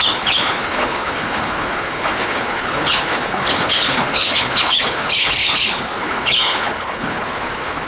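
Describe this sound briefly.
Javan myna calls: a series of short, sharp chirps and whistles, several gliding down in pitch, coming in clusters. Under them runs a steady hiss of a rain-sound recording.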